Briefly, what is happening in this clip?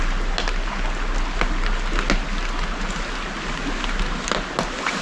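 Steady hiss of light rain in a forest, with about a dozen scattered sharp taps.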